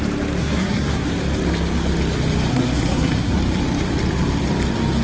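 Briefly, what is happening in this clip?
Steady, loud low engine drone of motor vehicles, its hum shifting slightly in pitch.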